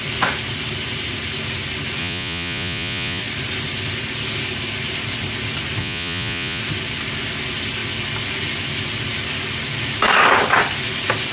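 Thinly sliced onions sizzling in oil in a stainless frying pan, a steady hiss. About ten seconds in comes a short, loud clatter of a metal vegetable peeler set down on a wooden cutting board.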